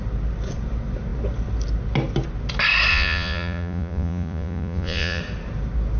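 A person exhaling breathily twice, the first time just after a couple of sharp clicks, over a steady low hum.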